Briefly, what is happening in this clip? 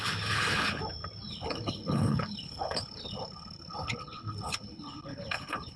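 Hand ratchet and socket working the bolts around a car's steel oil pan: scattered metallic clicks, ratcheting and clinks of tool on metal, irregular and on and off, over a faint steady high-pitched tone.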